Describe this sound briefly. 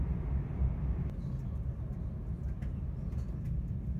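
Passenger train in motion, heard from inside the carriage: a steady low rumble of the wheels on the track and the running noise of the train, with a few short clicks and knocks.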